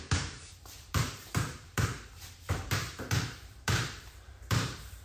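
A soccer ball bounced by hand on a concrete floor, about a dozen bounces at an uneven pace of roughly two a second.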